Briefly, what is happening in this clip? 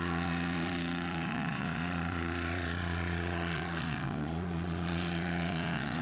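Jet sprint boat's engine running hard as the boat races through the course's tight turns, its pitch rising and falling several times, over the hiss of the water jet and spray.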